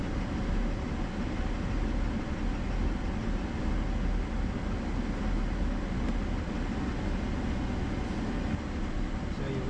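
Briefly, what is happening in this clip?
Steady tyre and engine noise heard inside the cab of a Chevrolet Silverado pickup truck as it drives.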